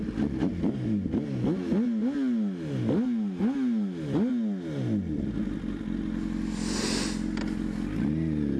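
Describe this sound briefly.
Honda CBR1000RR's inline-four engine heard from the rider's seat.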